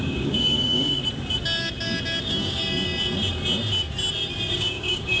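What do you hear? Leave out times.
A long column of motorcycles rides past, many engines running and revving with rising and falling pitch, and horns sounding through the din.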